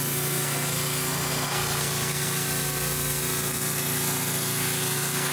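Pressure washer running: a steady hum from its motor and pump under the hiss of the high-pressure water jet spraying onto wooden fence boards.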